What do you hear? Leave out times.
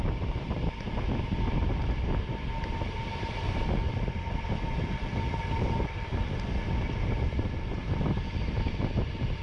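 Steady low rumble of a vehicle under way, with a thin, steady whine above it.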